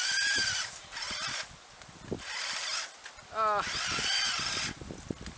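Electric drive motor of a toy RC snowmobile whining in four short bursts as the throttle is pulsed, the sled barely moving in the slush with its batteries probably nearly spent.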